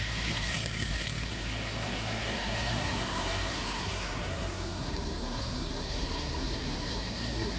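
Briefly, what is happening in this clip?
Small petrol engine of a Neptune PW-768 portable power sprayer running steadily and driving its pump.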